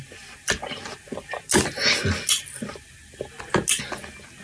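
Close-up chewing of a mouthful of watermelon: soft wet mouth sounds broken by several sharp, separate crunchy clicks.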